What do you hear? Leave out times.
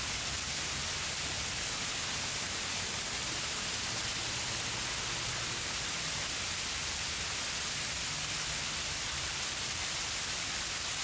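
Steady hiss of flowing river water, even and unbroken, with a faint low rumble underneath.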